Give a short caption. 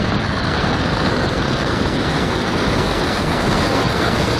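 Steady loud rush of airflow over the microphone of a camera riding on a model aircraft in flight.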